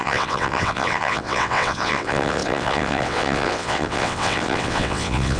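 A homemade long metal ice saw with a wooden handle cutting through thick lake ice by hand, rasping and scraping through the ice and slush in repeated push-pull strokes. The cutting is slow through the thick ice.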